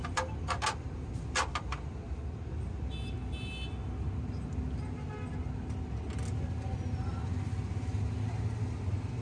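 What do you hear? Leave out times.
A steady low mechanical hum like an idling engine.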